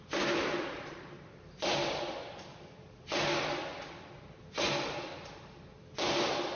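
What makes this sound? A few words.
makiwara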